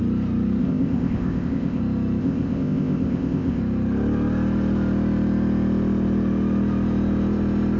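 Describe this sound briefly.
CFMOTO CForce 1000 ATV's V-twin engine through an Akrapovič exhaust, running loud under throttle.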